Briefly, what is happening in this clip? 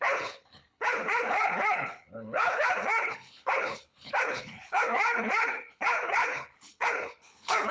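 German shepherd barking repeatedly at a cat in a steady string of short barks.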